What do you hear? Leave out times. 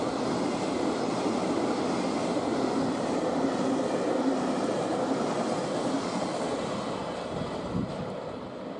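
Container freight train running through at speed: a steady, loud rumble of wheels and wagons on the rails.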